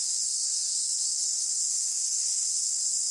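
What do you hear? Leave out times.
A steady, high-pitched insect chorus buzzing without a break.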